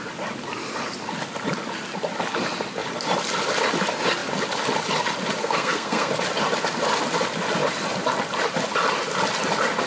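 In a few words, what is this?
splashing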